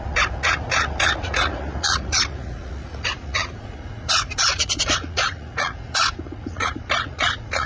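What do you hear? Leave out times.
Baby parrot chicks giving their begging calls during hand feeding.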